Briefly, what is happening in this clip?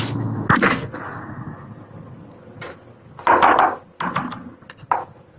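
Kitchen handling noise while frying: scattered clinks and short scraping bursts of utensils and a batter bowl.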